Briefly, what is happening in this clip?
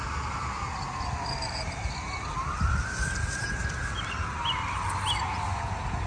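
An emergency vehicle siren wailing.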